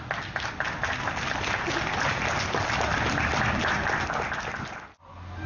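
Audience applauding with dense clapping, which cuts off suddenly about four and a half seconds in. A military brass band then starts the next piece.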